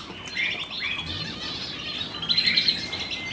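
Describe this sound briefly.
Small birds chirping and twittering in a quick run of short high chirps.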